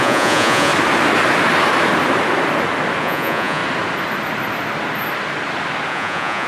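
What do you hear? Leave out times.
Road traffic in a slow-moving motorway jam: a steady wash of engine and tyre noise.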